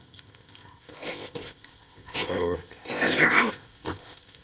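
A few short animal calls from the dog and pig at the food pot, three in all, the last about three seconds in the loudest and longest, with a pitch that bends.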